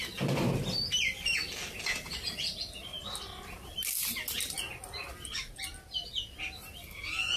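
Small birds chirping and twittering. Over them come a few short, sharp scrapes of a boti blade cutting plant stalk, the loudest about three and a half seconds in, and a brief low sound about half a second in.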